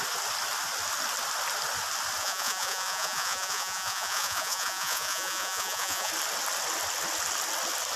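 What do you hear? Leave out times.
Steady rain falling on the broad leaves of banana plants and trees and on leaf litter below, an even hiss with no breaks.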